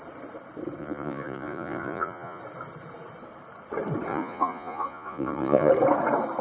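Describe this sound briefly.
Scuba breathing through a regulator, heard underwater.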